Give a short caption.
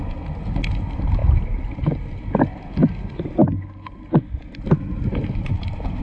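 Underwater sound through a camera housing: a low rumble of moving water with scattered clicks and knocks and occasional heavier surges.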